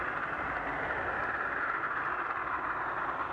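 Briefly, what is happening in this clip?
Steam locomotive working a train, throwing heavy smoke: a steady, dense rush of exhaust and rolling rail noise.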